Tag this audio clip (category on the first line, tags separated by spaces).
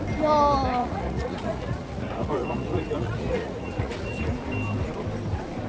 Soundscapes > Urban
Tascam-DR-40X spanish chatter voices street field-recording market people